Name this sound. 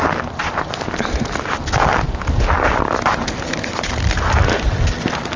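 footsteps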